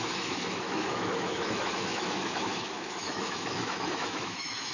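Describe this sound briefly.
Diesel locomotive running along the track.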